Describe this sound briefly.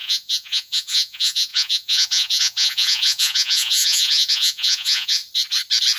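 A dense chorus of frogs calling with rapid, clicking pulses that keeps going throughout.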